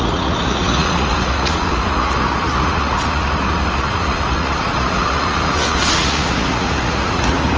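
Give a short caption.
City street traffic with heavy vehicles such as trucks and buses running, a steady low rumble throughout.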